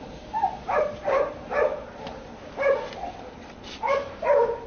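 Dog giving a string of short, high-pitched yips, about nine in two bursts, as it is excited by cats behind a cage.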